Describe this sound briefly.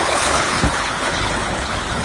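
Wind on the microphone and choppy river water washing against a boat: a steady, even rush of noise.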